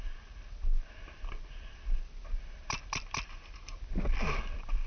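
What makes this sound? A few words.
paintball marker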